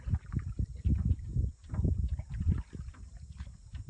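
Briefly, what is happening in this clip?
Canoe paddling: the paddle dipping and splashing in the water, with irregular low thumps and a few sharp knocks.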